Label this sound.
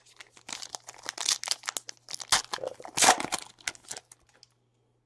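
card pack wrapper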